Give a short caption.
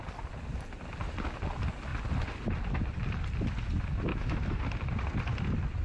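Mountain bike riding fast down a dirt and root-strewn forest trail: tyres rumbling over the ground and the bike rattling and knocking over bumps, with wind rushing on the camera's microphone.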